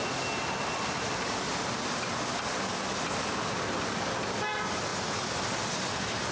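Vegetable stuffing sizzling steadily in butter on a large flat iron tawa, over street traffic noise, with a brief vehicle horn toot about four seconds in.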